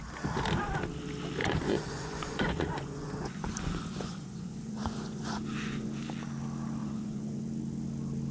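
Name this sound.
trolling motor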